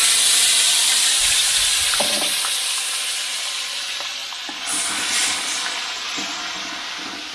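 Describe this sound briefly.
Ground chili paste for sambal frying in hot oil in an aluminium wok.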